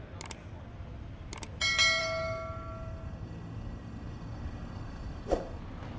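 A single metallic ring, struck once about one and a half seconds in and fading over about a second and a half, over a steady low rumble of street traffic, with a few sharp clicks before and after.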